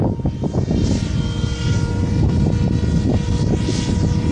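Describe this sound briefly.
SAB Goblin 500 electric RC helicopter in flight, its Xnova 1200kv motor and rotors giving a steady whine, over wind buffeting the microphone.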